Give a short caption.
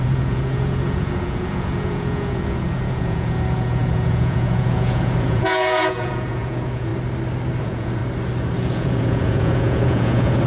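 TasRail TR class diesel locomotive TR05 approaching at the head of a freight train.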